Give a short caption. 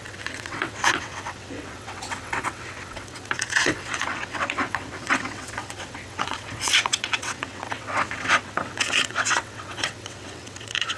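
Thin iSesamo metal prying tool scraping and clicking along the edge of an iPhone 11's cracked screen as it cuts through the heat-softened adhesive: scattered short scratches and sharp ticks.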